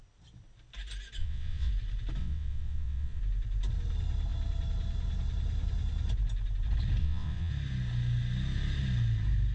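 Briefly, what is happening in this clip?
Polaris Ranger 570 UTV's single-cylinder engine running under load, heard from inside the cab, as the machine pushes snow with its front plow blade.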